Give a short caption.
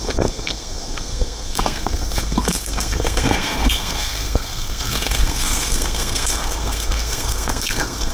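Close-miked chewing of sesame-crusted fried pastry: wet mouth sounds with many sharp crunchy clicks and crackles.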